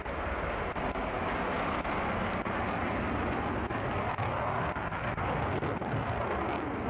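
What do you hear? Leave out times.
Panavia Tornado jet in flight overhead, its twin RB199 turbofan engines giving a steady, dense jet noise heard from the ground.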